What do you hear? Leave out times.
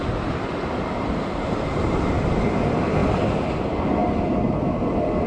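Surf breaking and washing over a rock ledge, surging in and out, with wind buffeting the microphone.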